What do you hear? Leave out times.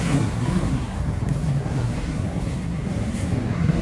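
Suzuki Satria two-stroke motorcycle engine idling steadily.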